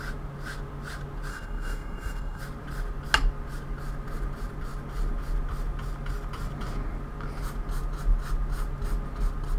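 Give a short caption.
A paintbrush scratching and rubbing across paper in runs of short, repeated strokes as acrylic paint is dragged on, over a steady low hum.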